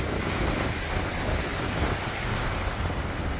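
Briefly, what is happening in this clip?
Wind buffeting the microphone over the steady wash of small surf breaking along the shore.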